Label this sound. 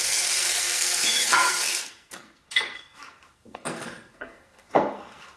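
power tool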